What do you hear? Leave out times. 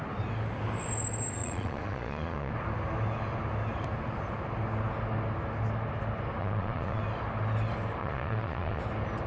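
Steady low drone of helicopters, the Marine One flight and its escorts, with a constant hum under an even rushing noise.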